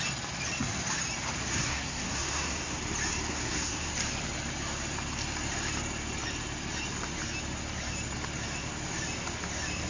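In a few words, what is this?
car brakes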